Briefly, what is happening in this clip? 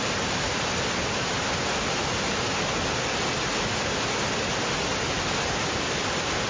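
Pyramid Creek's granite cascade and waterfall rushing close by: a loud, steady roar of white water.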